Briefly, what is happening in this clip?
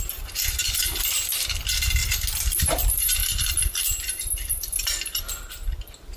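Metal swing chains clinking and rattling as young Japanese macaques climb and play on the swing.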